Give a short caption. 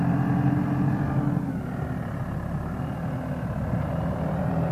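Case JX75C tractor's diesel engine running and revving up and down in long swells as its front loader lifts and dumps manure into a trailer.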